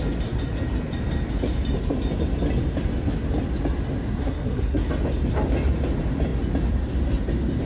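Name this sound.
freight train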